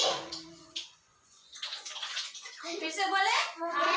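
Children's voices speaking in a room, with a short quiet gap about a second in and a breathy, hissing stretch before speech picks up again near the end.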